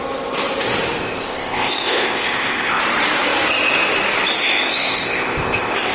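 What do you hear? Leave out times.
Squash rally in an echoing court: the ball is struck by rackets and knocks off the walls with repeated sharp smacks, while shoes squeak on the wooden floor.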